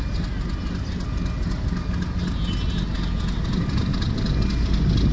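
Diesel locomotive hauling a commuter train, approaching with a low engine rumble that grows louder toward the end.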